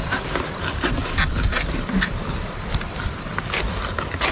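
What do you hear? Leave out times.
Knife skinning a fish fillet on a plastic cutting board: irregular small scrapes and taps, over an uneven low rumble.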